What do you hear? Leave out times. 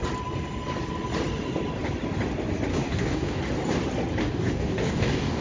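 A New York City Subway R188 train pulls out of an elevated station. Its electric traction motors whine upward in rising steps as it starts.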